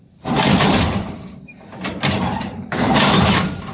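A 1951 Ford E493A side-valve engine being turned over with a starting handle, firing in three loud bursts as it tries to catch on a hard cold start, with a low rumble near the end.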